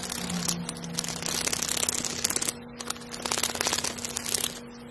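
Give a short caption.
Sandpaper rubbed by hand over a carved red oak (akagashi) shift knob: irregular, scratchy strokes of uneven length, over a steady low hum.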